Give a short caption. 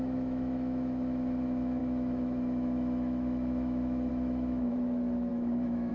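2019 Honda CBR250RR parallel-twin engine through an Akrapovic slip-on muffler, pulling under throttle at highway speed with its pitch slowly rising.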